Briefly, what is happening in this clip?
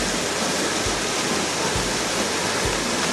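Whitewater rushing through a narrow rocky river gorge, a steady dense water noise.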